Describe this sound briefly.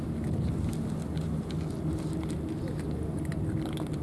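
Cats eating from trays, their chewing heard as scattered small clicks and crunches, over a steady low engine hum.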